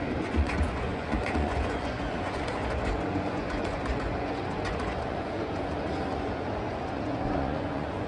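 O gauge model train running along the layout's track: a steady hum with faint whining tones over a low rumble, with a few light clicks in the first few seconds.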